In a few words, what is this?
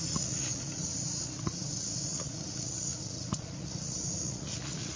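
engine and cicadas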